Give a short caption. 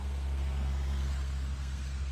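Embraer E175 regional jet passing on its landing.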